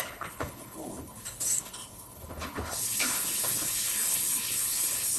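Food sizzling in a skillet of sautéing green peppers on a gas stove, with a few clinks and knocks of kitchen utensils early on; about three seconds in, a louder steady sizzle sets in.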